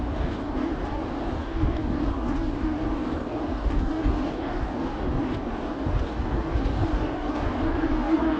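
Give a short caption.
Bicycle tyres rolling on asphalt with a steady hum, under wind buffeting on the handlebar microphone.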